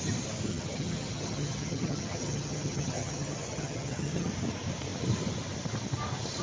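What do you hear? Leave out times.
Riverboat underway: its engine running steadily under the rush of water along the hull.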